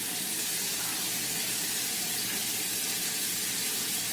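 Bathroom sink tap running in a steady, even stream while a face is washed with a damp cloth.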